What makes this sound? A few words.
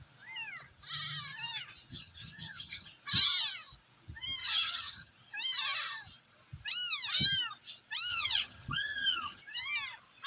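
kitten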